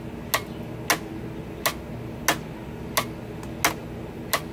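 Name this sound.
mechanical calculator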